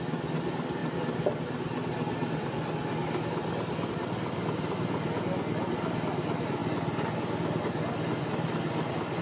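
Wheeled steam engine running steadily: a continuous, even mechanical rumble, with one short click about one and a half seconds in.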